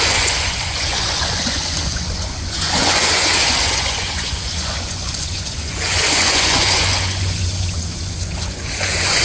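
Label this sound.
waves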